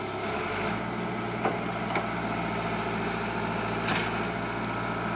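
Kobelco hydraulic excavator's diesel engine running steadily as its boom and arm are lowered from atop a flatbed truck, its note shifting slightly just under half a second in, with a few short metallic clanks.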